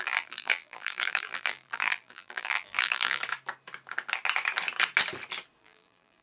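Plastic speed-stacking cups clattering rapidly as they are stacked and unstacked on a mat during a timed mini cycle. The fast clicking stops about five and a half seconds in, leaving a couple of single cup clicks.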